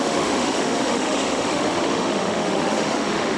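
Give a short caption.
SEPTA subway trains running through an underground station: a steady loud rumble of cars and wheels on the rails.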